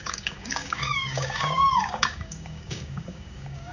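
Breast milk trickling from a pump's collection cup into a baby bottle, with a baby's high squealing call, falling in pitch at its end, about a second in.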